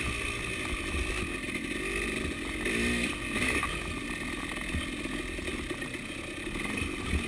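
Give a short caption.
KTM 300 two-stroke enduro motorcycle engine under way on a dirt trail, revving up and dropping back again and again as the throttle opens and closes.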